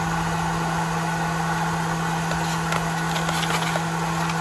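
Steady low background hum with a few faint ticks.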